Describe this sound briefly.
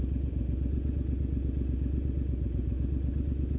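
Triumph Scrambler 900's parallel-twin engine idling through an aftermarket ZARD exhaust, a steady, even low-pitched throb with no revving.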